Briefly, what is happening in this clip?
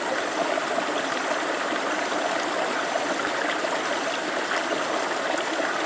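Shallow creek flowing steadily, with water splashing over rocks in small cascades into a pool.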